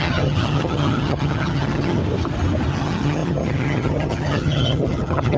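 Riding noise on a moving motorcycle: a steady low rumble of wind on the microphone mixed with the engine running and surrounding road traffic.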